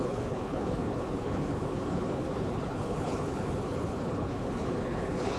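Steady low rumble of a metro station's ambient noise, unchanging throughout, with a faint steady hum and a few brief soft hisses over it.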